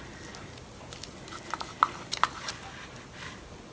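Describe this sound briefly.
Small plastic paint cups and wooden stir sticks knocking and clicking as they are handled, set down on the table and picked up again. There are a few scattered clusters of clicks.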